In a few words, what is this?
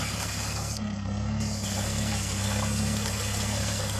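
engine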